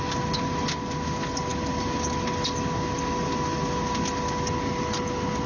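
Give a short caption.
Plastic film recycling machinery running: a screw press squeeze dryer and granulating line make a loud, steady mechanical din with a constant whine.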